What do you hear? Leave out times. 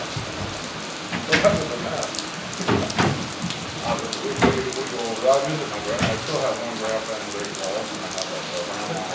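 Steady rain falling throughout.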